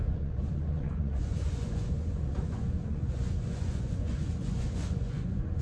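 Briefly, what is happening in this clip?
Clothes rustling and being handled, with a few light knocks, over a steady low rumble.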